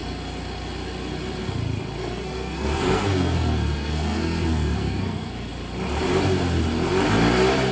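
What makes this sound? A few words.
vehicle engine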